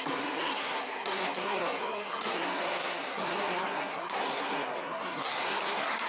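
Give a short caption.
Household appliances being smashed with sledgehammers and metal poles.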